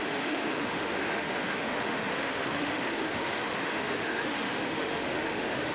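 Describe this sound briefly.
Freight cars of a passing manifest train rolling by: a steady, loud rumble and clatter of steel wheels on the rails that does not let up.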